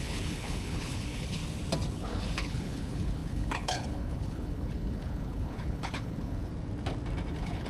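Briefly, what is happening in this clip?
Chow mein noodles sizzling as they are stir-fried in a wok over a gas burner, with a metal ladle scraping and knocking against the wok several times.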